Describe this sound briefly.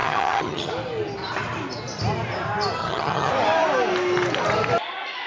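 Live basketball game sound in a gym: a ball dribbling on the hardwood, short high squeaks and the crowd's voices.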